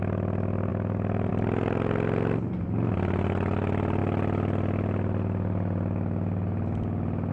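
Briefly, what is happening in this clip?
Harley-Davidson Fat Boy S's Screamin' Eagle Twin Cam 110 V-twin running through a Kesstech valved exhaust while the bike is ridden.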